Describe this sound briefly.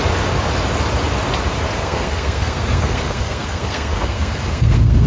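Thunderstorm: steady rain hiss over a low rumble.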